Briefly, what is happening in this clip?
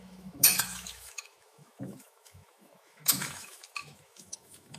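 Metal spoon clinking against a small glass bowl as fried almonds are scooped out and scattered over a dish.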